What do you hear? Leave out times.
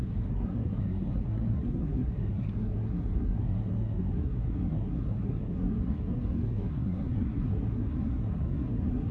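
Steady low cabin drone of a Boeing 737-800 on final approach with flaps extended: its CFM56-7B engines and the airflow past the fuselage, heard from a window seat, without change.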